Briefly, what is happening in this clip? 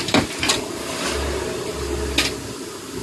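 Kick scooter clattering down steps.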